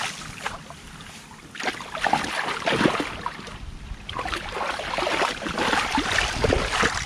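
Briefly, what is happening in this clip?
Water sloshing and splashing as a long-handled mesh net is dragged through the shallow flowing water of a concrete irrigation ditch to scoop out leaves and mud.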